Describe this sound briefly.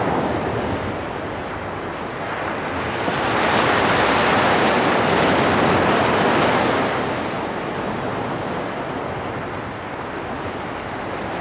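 Small waves breaking and washing up on a sandy beach.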